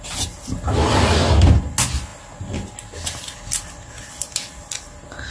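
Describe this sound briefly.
Light handling noises.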